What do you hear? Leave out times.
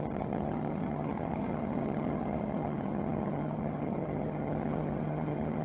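Go-kart engine running continuously as the kart laps the track, heard close up from a camera on the kart itself. The engine note holds steady, with small shifts in pitch through the corners.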